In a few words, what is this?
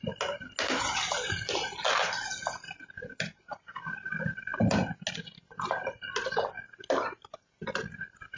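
cooking pot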